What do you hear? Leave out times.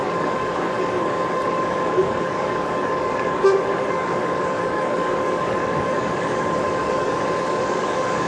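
A standing railway locomotive running steadily: a constant whine of several fixed tones over an even hiss.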